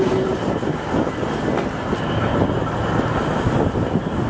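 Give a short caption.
V/Line VLocity diesel multiple unit moving along the platform.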